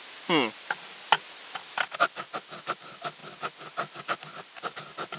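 Axe edge drawn repeatedly through the ceramic grindstone of a Fiskars Xsharp axe and knife sharpener, a quick run of short scraping strokes, several a second. A brief gliding pitched sound comes about half a second in.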